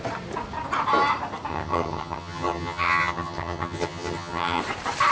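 Chickens clucking in a coop, with a few louder, longer calls about a second in, midway and near the end.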